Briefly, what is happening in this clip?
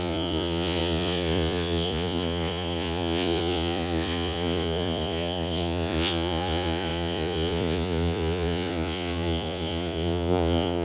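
Ground fountain fireworks hissing steadily as they spray sparks, with a few faint crackles. Crickets chirp in runs throughout.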